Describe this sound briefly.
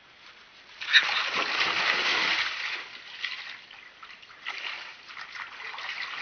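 Eurasian otters splashing and churning through shallow water as they chase each other, in three bursts.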